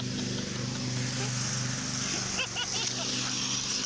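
An engine idling steadily, with a sharp click about three seconds in.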